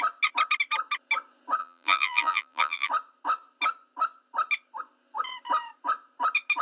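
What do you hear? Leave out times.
Common moorhen calls played as a bird-lure recording.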